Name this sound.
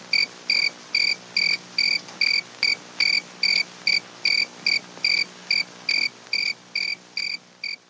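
cricket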